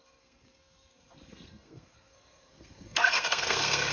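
A FAW 498 four-cylinder turbo diesel engine on a test stand is started: quiet for the first three seconds, then it fires and goes straight into a loud, steady run. It is a test start of a used engine, and it catches at once.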